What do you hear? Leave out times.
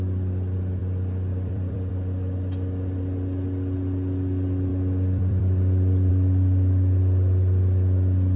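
Airliner engines heard from inside the cabin in flight.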